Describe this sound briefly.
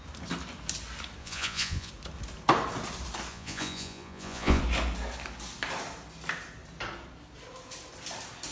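Knocking and clatter of a barred door being swung open and handled.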